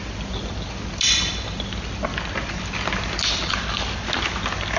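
Close-up chewing of chewy gummy candy, soft sticky mouth clicks. A sharp ringing click about a second in and a smaller one a little past the middle.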